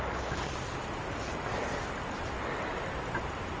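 Steady, even outdoor background noise with no distinct events, like a hiss or rush of air.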